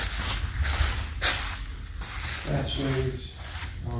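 Footsteps across artificial gym turf with faint scuffs and handling noises over a low room hum, and a brief murmur of a man's voice about three seconds in.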